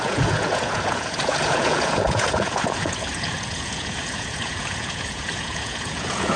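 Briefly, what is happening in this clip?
Water splashing and running over fresh cucumbers as they are washed on a metal table, with short knocks of the vegetables being handled.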